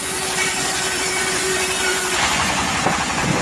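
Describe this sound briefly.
Homemade bandsaw mill running, its blade ripping lengthwise through teak boards. The noise is steady.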